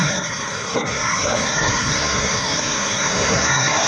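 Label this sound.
car engine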